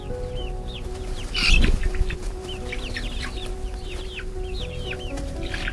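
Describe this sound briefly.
Young chickens peeping over and over in short, high, falling chirps.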